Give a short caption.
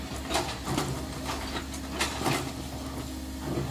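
Komatsu hydraulic excavator's diesel engine running steadily under digging load, with frequent sharp clanks and knocks as the bucket digs through wet rock and mud.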